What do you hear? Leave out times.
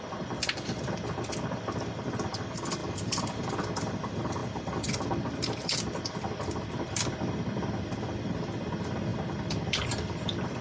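Raw shrimp being peeled by hand over a stainless-steel mesh strainer in a sink: scattered sharp clicks and small wet sounds as the shells come off.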